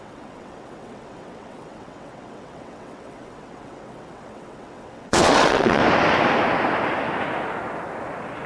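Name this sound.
rifle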